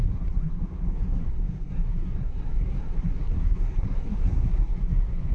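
Steady low rumble of tyre and wind noise inside a car's cabin while driving at highway speed.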